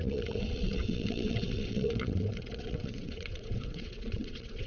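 Underwater sound picked up by a diving camera: a low gurgling rumble of water and bubbles that eases off about halfway through, with many faint scattered clicks.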